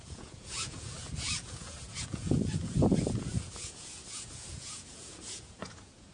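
Irregular rubbing and scraping from handling, a run of short scrapes about every half second, with a louder low rumble about two and a half to three and a half seconds in.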